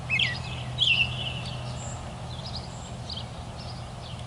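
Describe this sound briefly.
Songbirds chirping and calling faintly in short scattered notes, a few louder ones sliding downward in pitch, over a steady low background hum.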